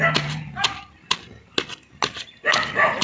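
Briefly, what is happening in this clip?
Pestle pounding in a small stone mortar, crushing garlic and chillies.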